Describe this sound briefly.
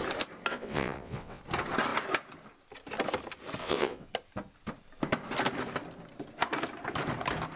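Hand tools and small odds and ends clinking and rattling against each other in a Craftsman tool chest drawer as a hand rummages through them.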